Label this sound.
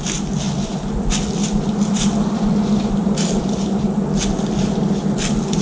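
footsteps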